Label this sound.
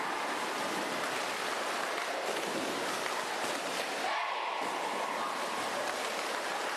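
splashing water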